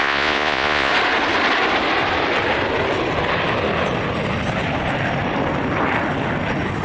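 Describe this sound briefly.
Steady, loud jet engine noise from a formation of F/A-18 Hornet jets in flight.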